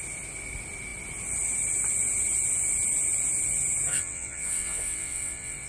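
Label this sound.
insects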